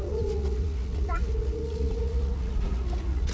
Unnamed Road, Louth, UK - grey seals ... donna nook ...
grey seals ... donna nook ... generally females and pups ... SASS ... birds calls ... skylark ... starling ... pied wagtail ... meadow pipit ... redshank ... dunnock ... curlew ... robin ... crow ... all sorts of background noise ...